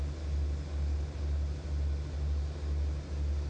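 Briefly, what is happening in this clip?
Diesel engine of a standing passenger train idling, a steady low throb that pulses regularly in loudness.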